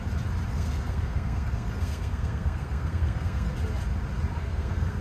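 Steady low rumble of a Boeing 787-9 airliner's cabin while parked at the gate, with faint voices in the background.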